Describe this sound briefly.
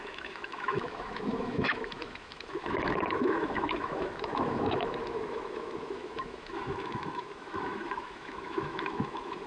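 Underwater sound of shallow sea water surging and churning, with scattered sharp clicks and knocks.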